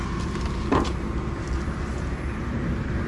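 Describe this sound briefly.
A machete chopping open a green coconut.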